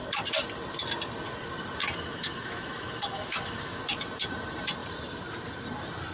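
Hand tool working a tight bolt on a car engine's coolant pipe: about a dozen sharp metal clicks at irregular spacing, stopping a little past halfway.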